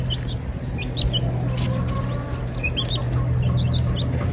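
Young chickens clucking softly and giving short high peeps as they dust-bathe in loose soil, with a steady low hum underneath.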